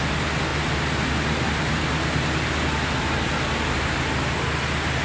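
Heavy rain falling on the platform roof, a steady dense hiss, with a low steady hum underneath.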